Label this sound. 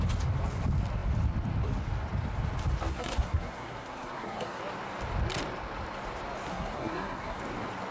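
wind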